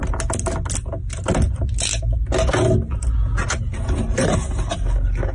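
A small cardboard box being opened by hand: a tape seal peeled off, then the flaps and inner packaging handled, giving a run of irregular clicks, crackles and rustles of cardboard and paper.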